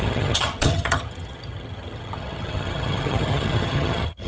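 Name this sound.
car tyre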